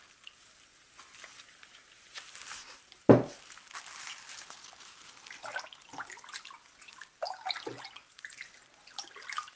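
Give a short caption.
Dye water splashing and dripping in a plastic tub as a shirt is dipped in and lifted out, in small irregular patters and drips.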